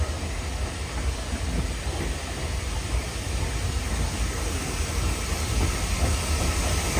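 Steam train's steady hiss and rumble, growing gradually louder.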